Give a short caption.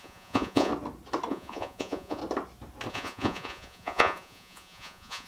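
Handling noise on a cluttered workbench: a run of knocks, clunks and clatter as objects are picked up and moved.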